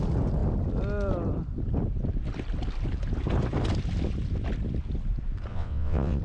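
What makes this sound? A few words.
wind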